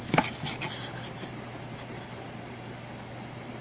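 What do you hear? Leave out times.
Scattered clicks, taps and rustles of a cardboard box and a plastic tube being handled, over a steady low hum and hiss.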